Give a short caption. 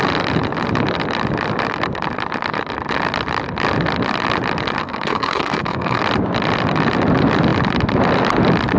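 Wind rushing over the microphone of a moving bicycle, mixed with road noise, broken by several short sharp knocks.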